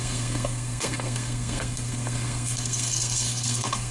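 1967 Magnavox record changer cycling a stack of 45s on its replacement spindle: a sharp click about a second in, a light rattle around three seconds, and two quick clicks near the end, over a steady low hum.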